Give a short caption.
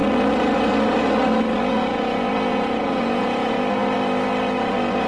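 Two-stroke chainsaw running under load as it cuts a tenon into a log.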